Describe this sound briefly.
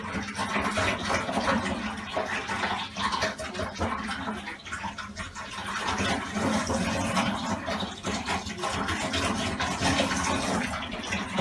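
Hot water running from the tap into a bathtub under its closed lid: a steady rushing and splashing as the tub fills.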